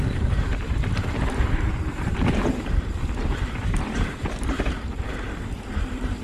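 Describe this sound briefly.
Mountain bike riding down a dirt trail: wind buffeting the action camera's microphone over a steady rumble of tyres and bike, with frequent rattles, clicks and knocks from the bike over rough ground.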